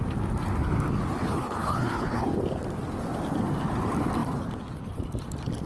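Wind buffeting the phone's microphone as it is carried along at walking pace, a steady low rumble. About one and a half seconds in there is a brief wavering high-pitched squeal.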